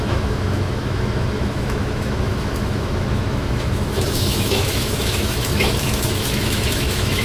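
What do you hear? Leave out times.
Restaurant gas wok range: a steady roar of the burner and exhaust hood.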